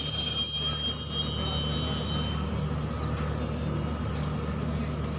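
Freight train of covered wagons rolling past with a steady low rumble, its wheels squealing at a high steady pitch that fades out about halfway through.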